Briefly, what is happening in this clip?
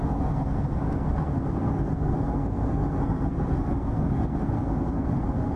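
Steady cabin noise of a moving vehicle at speed: engine drone and tyre roar on the road, with a low hum throughout.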